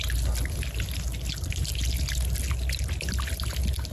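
Water poured from a bottle over hands to rinse them, splashing and dripping in short irregular spatters.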